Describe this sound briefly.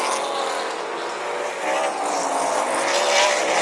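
Pack of Outlaw Super Late Model race cars passing at racing speed, their V8 engines running hard.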